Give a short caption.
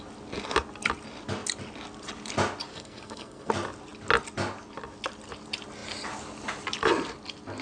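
Close-up mouth sounds of eating by hand: chewing and lip smacks on rice and fried fish, with many small clicks, over a steady low hum.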